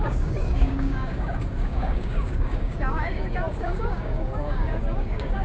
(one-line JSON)
{"title": "Taipei Main Station, Taipei City - in the MRT Station", "date": "2012-11-04 16:32:00", "latitude": "25.05", "longitude": "121.52", "altitude": "12", "timezone": "Asia/Taipei"}